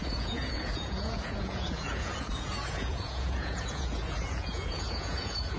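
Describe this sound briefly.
Small birds chirping on and off, short high calls, with faint distant voices and a steady low rumble underneath.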